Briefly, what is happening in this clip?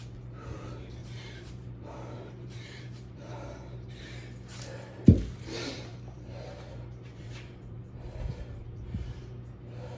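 A man breathing hard and fast from the exertion of heavy kettlebell swings, forceful breaths in a steady rhythm.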